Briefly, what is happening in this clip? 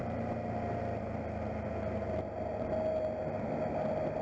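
Motorcycle engine running steadily at cruising speed, heard from a camera mounted on the bike, over a steady rush of wind and tyre noise on a wet road.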